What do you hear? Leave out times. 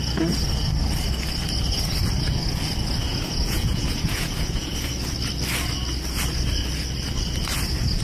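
Steady, high-pitched chorus of insects shrilling, on two unbroken pitches, over a low background rumble.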